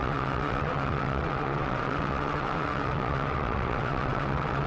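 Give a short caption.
Syma X8C quadcopter's motors and propellers running steadily, a constant loud whine heard close up through the drone's onboard camera.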